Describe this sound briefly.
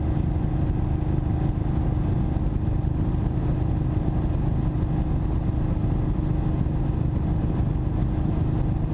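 Kawasaki Vulcan Mean Streak's 1552 cc V-twin engine running steadily at freeway cruising speed, with wind rushing over the helmet-level mount. The engine holds a constant note and a steady low rumble throughout, with no shifts or revving.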